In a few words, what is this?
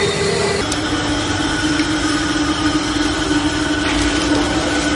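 machine hum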